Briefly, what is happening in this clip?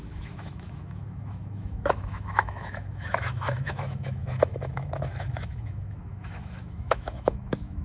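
A tarot deck being handled and slid into its rigid card box.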